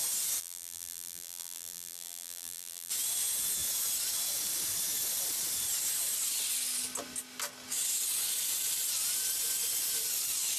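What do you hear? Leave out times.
Handheld die grinder running steadily with a high hiss as it grinds corrosion from the water-passage openings of a cast-iron Toyota 2C diesel engine block.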